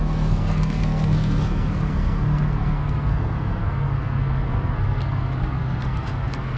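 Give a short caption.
Steady low engine rumble, with a few faint clicks of a cat licking a paste treat from a squeeze tube.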